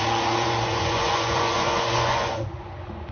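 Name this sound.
steam whistle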